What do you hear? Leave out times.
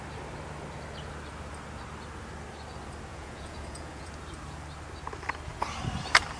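Steady low hum of an engine running on a construction site.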